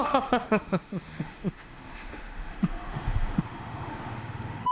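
A man laughing in short repeated bursts, each falling in pitch, then trailing off. Near the end a short, flat, high beep cuts in over everything: an edited-in censor bleep.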